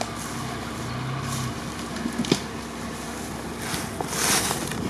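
Off-road 4x4's engine running steadily at low idle. A sharp click comes about two and a half seconds in, and a broad rush of noise swells near the end.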